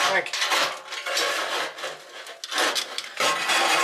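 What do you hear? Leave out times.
Irregular clattering and scraping of hard household objects being handled and moved about.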